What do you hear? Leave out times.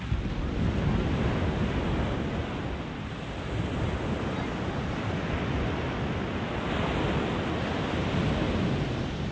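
Small sea waves washing onto a sandy beach, a steady surf that swells and eases, with wind rumbling on the microphone.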